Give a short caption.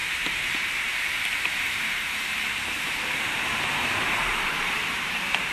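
Steady hiss, with a few faint single clicks and taps from a precision screwdriver working the bottom-cover screws of a laptop.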